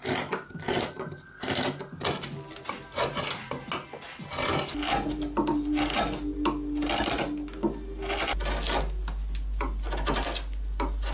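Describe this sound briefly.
Hand carving gouge cutting into white oak.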